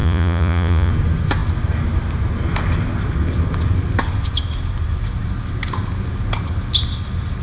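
Tennis ball struck by rackets and bouncing on a hard court during a doubles rally: about six sharp pops, roughly a second or so apart, over a steady low rumble.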